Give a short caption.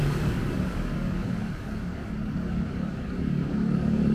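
City street traffic: cars and other motor vehicles running and passing close by over a steady low engine rumble. Several pass-bys swell and fade.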